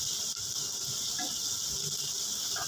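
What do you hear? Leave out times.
Sliced onions sizzling in melted butter in a saucepan, a steady hiss, with a few light scrapes as a silicone spatula stirs them.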